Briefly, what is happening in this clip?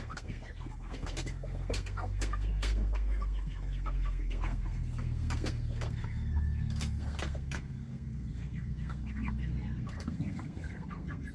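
A flock of chickens clucking, with many scattered clicks and knocks and a low rumble underneath.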